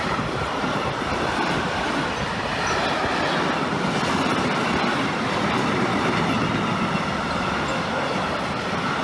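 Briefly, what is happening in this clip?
Electric locomotive and a long freight train of covered wagons passing through a station.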